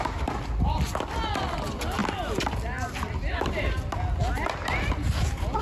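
A paddleball rally: a rubber ball struck by paddles and rebounding off a concrete wall. About a dozen sharp cracks come at uneven intervals, with voices between them.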